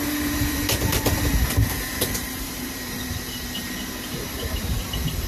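Steady low rumble and hum of a fishing boat's engine, with a few sharp clicks and knocks between about a half and two seconds in.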